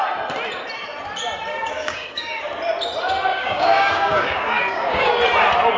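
Basketball bouncing on a hardwood court during play, amid a mix of crowd and player voices in a gym.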